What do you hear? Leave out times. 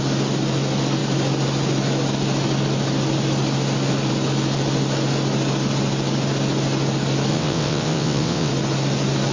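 Steady drone of a small aircraft's engine and propeller heard on board.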